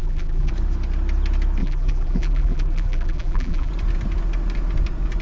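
Vehicle driving slowly along a field: a steady low rumble and hum, with scattered light clicks and rattles.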